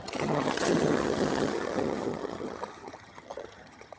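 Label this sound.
water splashing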